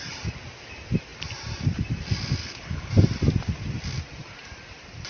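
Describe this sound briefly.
Outdoor birdsong: high chirps repeating at an even pace.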